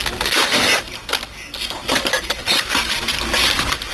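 Cardboard box and plastic wrapping being opened by hand: an irregular run of crinkling, crackling rustles and sharp clicks.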